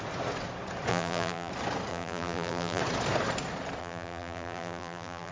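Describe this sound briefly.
Road and engine noise heard inside a moving car.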